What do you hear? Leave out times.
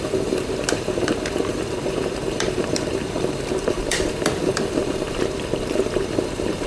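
Creamy chicken stew with potatoes and hotdog slices bubbling steadily in a frying pan as the sauce reduces at a simmer. A spatula clicks against the pan now and then.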